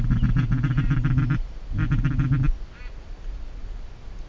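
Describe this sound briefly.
Duck quacking.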